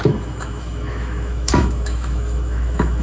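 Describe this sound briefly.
A few irregular light taps and clicks as cherry tomatoes are set down in a glass baking dish.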